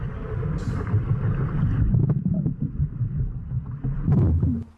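Underwater churning of water and bubbles from a swimmer's fast freestyle flutter kick passing close to an underwater camera, a loud, rough low rumble that cuts off suddenly near the end.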